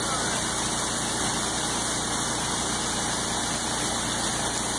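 Waterfall pouring over rock into a pool, a loud, steady rush of water.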